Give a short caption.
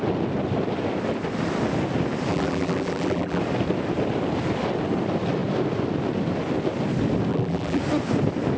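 Strong wind blowing across the microphone over the steady rush of ocean surf, with a slight swell a couple of times as waves break.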